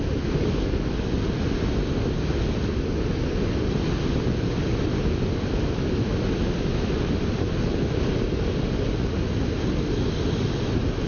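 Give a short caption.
Wind rushing over the camera's microphone in wingsuit flight: a low, steady rush with no break.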